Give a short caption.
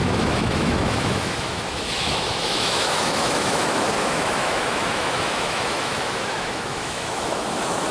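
Strong wind buffeting the microphone over waves breaking and washing up a sand beach.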